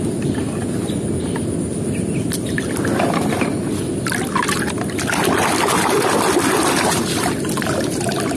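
A hand sloshing and swishing in a shallow tub of muddy water while rinsing a small die-cast toy car, with water trickling and dripping. The splashing grows louder about halfway through.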